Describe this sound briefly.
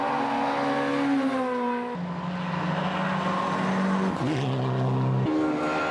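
Rally car engines at full throttle on a tarmac stage, among them a Suzuki Swift S1600. They rev high, climb in pitch through each gear and drop at every upshift, with stretches of lower revving between runs.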